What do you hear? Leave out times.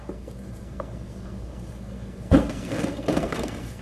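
Cavalier King Charles Spaniel puppies scampering and playing on a tile floor: scattered sharp clicks and knocks.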